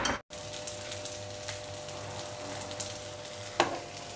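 A steel spoon scraping through rice, black chickpeas and potatoes being fried in a steel pan, cut off abruptly after half a second; then the mixture sizzling softly in the oil, with faint ticks and a single clink near the end.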